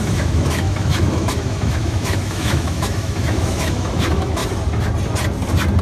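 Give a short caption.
Knife pleating machine running.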